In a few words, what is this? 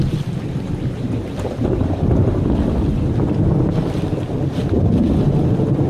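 wind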